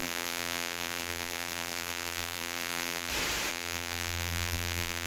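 Steady rain pattering on tree leaves and the river's surface, an even hiss, with some low rumbling from about four seconds in.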